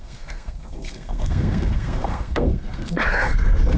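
Kayak paddles splashing in shallow sea water, in a few sharp strokes, with a low wind rumble on the microphone that grows louder toward the end.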